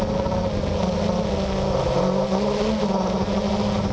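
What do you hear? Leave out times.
Blade 350QX quadcopter's electric motors and propellers buzzing close by in flight.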